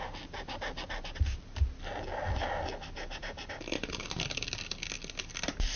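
A felt-tip marker tip dabbing and scratching on paper in many quick short strokes. About three and a half seconds in, a crackly, hissing rustle of a clear plastic sticker sheet being handled and peeled takes over.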